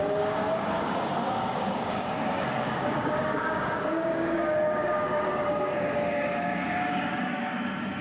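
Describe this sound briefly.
Renfe series 447 electric multiple unit, two sets coupled, pulling away.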